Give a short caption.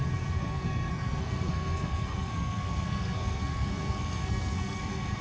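Jet aircraft running steadily.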